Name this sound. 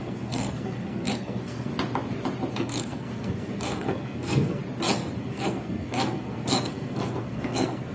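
machine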